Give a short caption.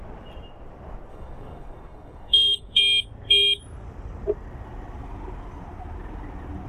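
Steady wind and road noise of a motorcycle riding through traffic.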